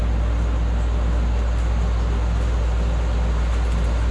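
Steady low hum with an even hiss above it, unchanging throughout.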